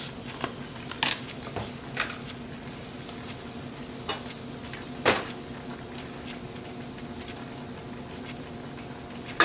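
Scattered clinks and knocks of dishes and utensils handled on a kitchen counter, the sharpest about halfway through, over a steady low hum of kitchen appliances.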